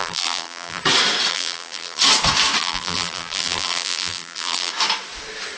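Irregular rattling, scraping and rustling as a wire live trap holding a live squirrel is handled and pulled down out of an attic hatch, with short knocks among them.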